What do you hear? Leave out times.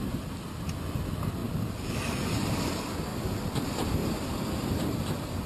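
Wind buffeting the microphone of a bicycle's handlebar camera, over the rumble of city traffic riding alongside.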